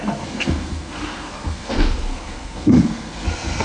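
A few dull knocks and bumps close to the microphone, the loudest about three seconds in, over a low rumble.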